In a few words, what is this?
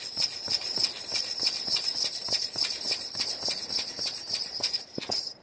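ankle bells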